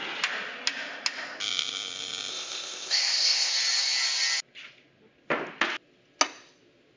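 Metal shop work in quick cuts: a steady hiss with sharp clicks, then an angle grinder grinding the steel frame with a loud, steady high hiss for about a second and a half, then near quiet broken by three sharp knocks as toggle clamps are set.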